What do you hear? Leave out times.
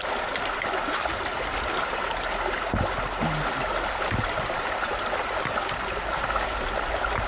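Shallow stream running steadily over rocks, with a few short clicks and knocks scattered through it.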